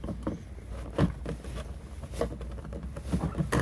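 Pliers gripping and turning the snowmobile fuel tank's gauge retaining nut, giving a few faint clicks. The sharpest click comes about a second in.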